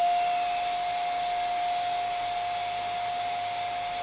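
Electric twin-nozzle balloon pump running steadily, its motor giving one steady whine with a rush of air, inflating two 12-inch latex balloons at once.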